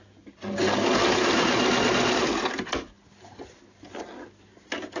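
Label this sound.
sewing machine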